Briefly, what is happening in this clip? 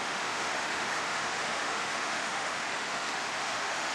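Heavy downpour, a steady hiss of rain falling.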